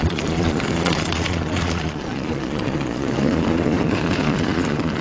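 Rolling suitcase wheels rumbling steadily over pavement.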